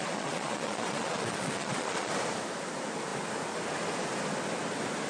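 Ocean surf breaking and washing up the beach: a steady rush of waves that swells a little about two seconds in.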